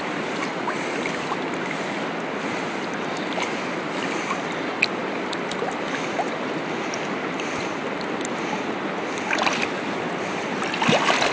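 Steady rush of a shallow river's flowing current, with a few light splashes near the end as the water is stirred around a steelhead held in it.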